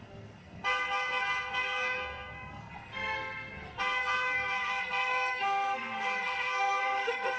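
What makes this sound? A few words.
car horn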